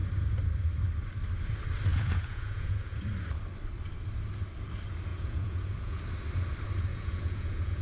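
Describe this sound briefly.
Whitewater rapids rushing around a kayak, heard close to the water from the boat.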